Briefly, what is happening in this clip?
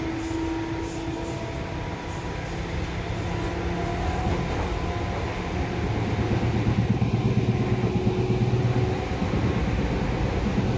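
Seibu 2000 series electric train running, heard from inside the car above its line breaker.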